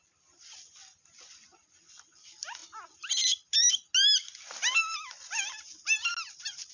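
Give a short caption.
Newborn puppies crying.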